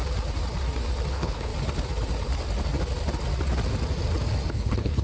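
Steady road and engine noise of a car driving, heard from inside the cabin: a continuous low rumble with a light hiss.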